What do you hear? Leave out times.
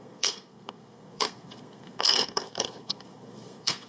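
Poker chips shuffled by hand.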